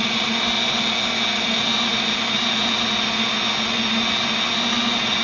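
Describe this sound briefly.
Handheld rotary tool with a small burr running steadily with a high whine, grinding out the side scoops of a 1:64 diecast metal car body.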